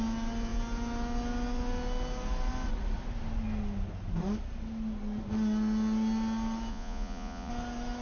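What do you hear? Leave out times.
A race car's rotary engine heard from inside the cockpit, working hard on track. Its note climbs and falls as the car accelerates, brakes and shifts.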